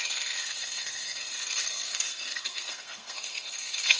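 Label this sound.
digging tool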